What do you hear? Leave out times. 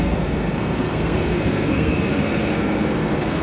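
Steady low background noise with faint, indistinct voices.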